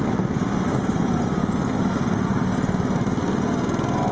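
Small gasoline engine of a Shriner miniature parade truck running steadily as it drives close past, a fast, even buzz like a lawn mower.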